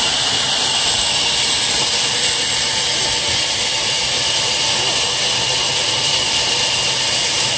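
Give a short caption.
Sawmill band saw running and cutting timber with a loud, steady high hiss.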